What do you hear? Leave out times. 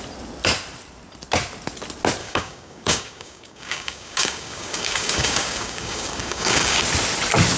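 A fallen tree branch being chopped by hand.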